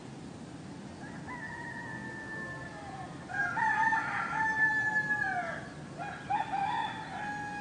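Roosters crowing: three long crows one after another, the loudest about three and a half seconds in, each falling off in pitch at its end.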